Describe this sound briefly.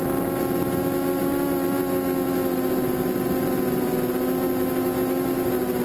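Electric motors and propellers of an FPV model aircraft, heard loud and close from its onboard camera: a steady buzzing whine that dips briefly in pitch a few times.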